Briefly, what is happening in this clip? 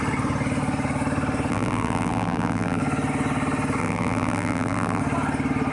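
Single-cylinder horizontal diesel engine running steadily under load, belt-driving a rotary drum sifter for shredded coconut coir.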